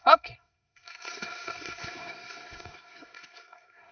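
A brief shout, then a dog splashing and sloshing through shallow pond water for about two seconds, starting about a second in.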